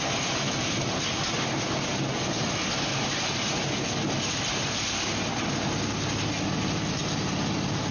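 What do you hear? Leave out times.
Areca nut dehusking machine, driven by an 8 hp diesel engine, running steadily: an engine drone under a dense rattling hiss of dried nuts being thrashed and husked inside the drum.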